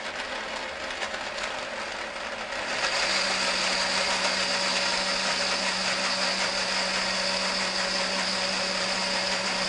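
KitchenAid countertop blender running, churning a thick squash sauce in its glass jar; about a third of the way in it steps up to a higher speed, with a louder, steady high whine over the motor hum.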